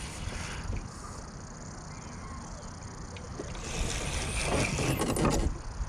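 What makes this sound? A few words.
boat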